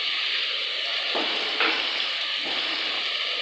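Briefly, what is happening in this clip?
Potato chunks frying in ghee and tomato-onion masala in a pot, sizzling steadily.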